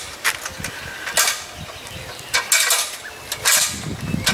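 Aluminium articulated ladder being folded by hand: a series of separate sharp clicks and metallic clanks from its hinged joints and locking latches.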